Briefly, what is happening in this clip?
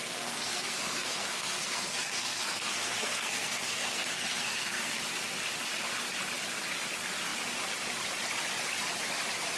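Steady running, trickling water in a koi pond.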